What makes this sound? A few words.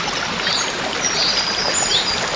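stream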